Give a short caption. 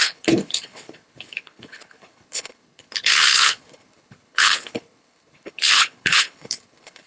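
Snail adhesive tape runner drawn across card stock in several short strokes, each a brief rasping scrape, with paper handling clicks and rustles between them.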